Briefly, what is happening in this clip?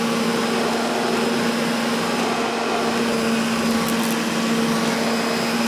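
Vacuum cleaner motor running steadily: a constant rush of air over a steady low hum, with no change in speed.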